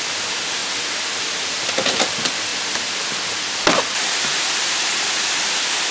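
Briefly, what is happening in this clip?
Steady rush of a waterfall and stream.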